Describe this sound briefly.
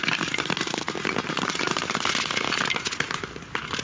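Dense, irregular crackling and scraping on thin natural ice.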